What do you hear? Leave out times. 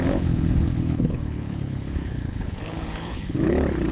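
Pit bike's small single-cylinder engine, heard from on board, revving up and down as it is ridden hard over grass and dirt.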